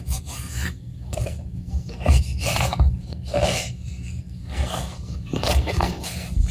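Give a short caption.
A cloth wiping and rubbing dust off the edges of a grained leather handbag: irregular soft swishes and rubs of fabric on leather, with a steady low hum underneath.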